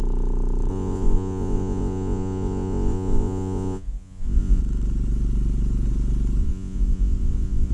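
Subwoofer with passive radiators playing a steady, loud low bass note in two blocks of about four seconds with a short break about four seconds in, with a buzzing rattle riding on the bass. The buzz is the mechanical noise that re-gluing the gasket has not cured, which the owner takes for one passive radiator coming apart.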